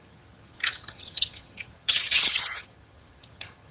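Handling sounds as a T-shirt and a tape measure are moved about: a soft rustle with a few light clicks about a second in, then a louder, longer rustle a little after two seconds.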